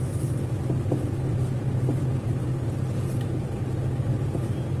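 Spice masala frying in a kadhai while it is stirred with a silicone spatula: a soft sizzle and a few light scrapes against the pan, over a steady low hum. The masala is being fried with a splash of water until the oil separates.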